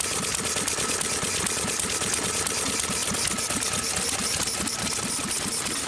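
1929 Briggs & Stratton Model FH single-cylinder engine running steadily with a fast, even beat of firing strokes, running smoothly.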